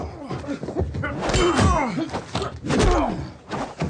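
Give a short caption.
Staged film fight: a fast series of hits, thuds and knocks, one striking a metal briefcase raised as a shield, mixed with grunts and strained cries from the fighters.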